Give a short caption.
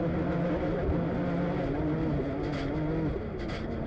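Jimco desert racing buggy's engine at speed, heard from on board, its revs rising and falling again and again through the gears.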